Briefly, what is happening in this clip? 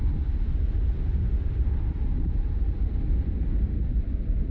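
Steady low road and engine noise of a car driving, with no breaks or distinct events.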